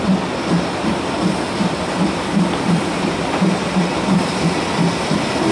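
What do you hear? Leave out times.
BR Ivatt Class 2 2-6-0 steam locomotive No. 46521, a two-cylinder engine, running slowly under steam.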